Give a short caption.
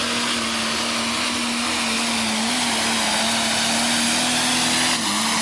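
Light Pro pulling tractor's engine at full power dragging the weight sled down the track.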